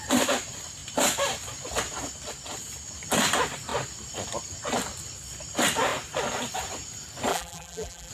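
Pole-mounted oil palm harvesting sickle (egrek) cutting at the palm's fronds: sharp cracks and rustles every second or two, the loudest about three seconds in. A steady high insect whine runs behind.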